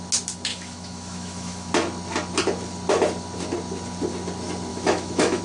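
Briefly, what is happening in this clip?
Screwdriver backing the screws out of a metal panel board cover, with hands handling the loosened cover: irregular metal clicks, taps and scrapes in short clusters.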